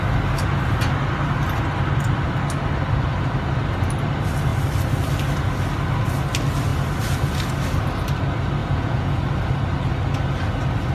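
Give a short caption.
Pickup truck engine idling with a steady low hum, heard through the open cab door, with scattered faint clicks and knocks.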